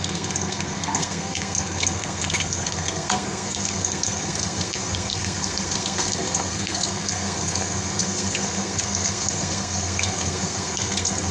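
Mustard and cumin seeds frying in hot oil in a pressure cooker pan: a steady sizzle with many small scattered crackles as the seeds begin to splutter for the tempering (tadka).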